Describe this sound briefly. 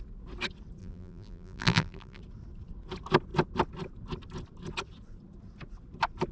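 Knife cutting pitted dates on a cutting board: a long run of irregular taps and knocks of the blade against the board.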